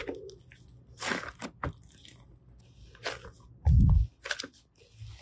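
Soft multicoloured slime being stretched, folded and squeezed by hand, giving irregular crackling and squishing clicks, with one loud, deep squelch a little before the end.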